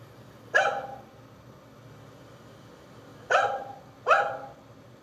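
A white spitz-type dog barking three times: one bark about half a second in, then two quick barks together a few seconds later. It is barking to be taken for a walk.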